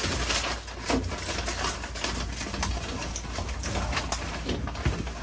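Irregular rustling and crinkling of a long paper backing strip being handled at the top of the furnace, with small scrapes and clicks.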